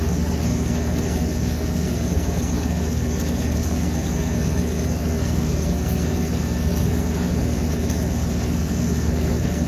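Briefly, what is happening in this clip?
A steady, unchanging low mechanical hum with several fixed pitches, like a motor running continuously.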